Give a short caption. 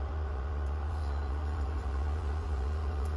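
Gehl CTL-70 tracked skid steer's diesel engine running steadily with a constant low hum, while the machine is driven slowly forward to walk the new rubber track onto the front idler.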